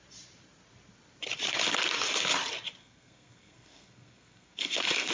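A spoon scooping and tipping granulated sugar, heard as two crinkly, scratchy bursts of about a second and a half each.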